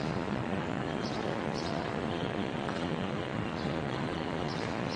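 City street ambience: a steady hum of distant traffic, with birds chirping briefly now and then.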